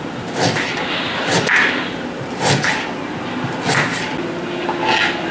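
Kitchen knife slicing through peeled ginger onto a plastic cutting board: a sharp chop about once a second, six in all.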